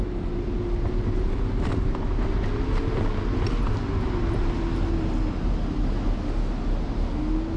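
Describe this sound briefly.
Electric scooter motor whining from the handlebars.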